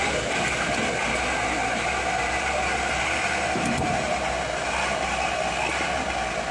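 Diesel engine running steadily, with a few knocks of stones being thrown into a dump truck's bed; the loudest knock comes a little after three and a half seconds in.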